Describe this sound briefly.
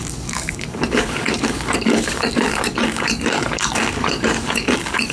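Close-miked biting and chewing of crispy fried food, with many sharp crunches in quick succession.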